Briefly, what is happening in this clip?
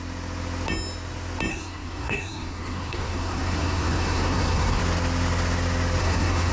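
Hand hammer forging red-hot steel on an anvil, each strike ringing briefly.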